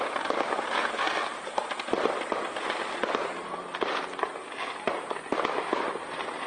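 Fireworks crackling in a dense, continuous run of sharp pops.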